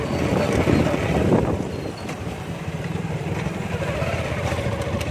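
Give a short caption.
Small motorcycle engine running steadily at low speed on a rough dirt track.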